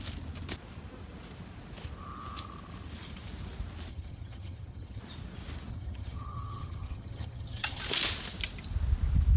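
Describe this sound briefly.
Insects chirping faintly in short, very high trains that repeat through the quiet outdoor air, with three faint short notes in between.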